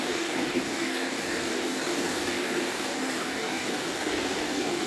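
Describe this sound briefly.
iRobot Roomba 660 robot vacuum running: a steady hum from its vacuum motor and spinning brushes.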